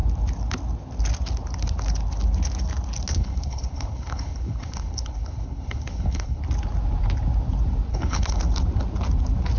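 A hamster nibbling and cracking the shell of a large sunflower seed: faint, quick, irregular crunching clicks in clusters, over a low steady hum.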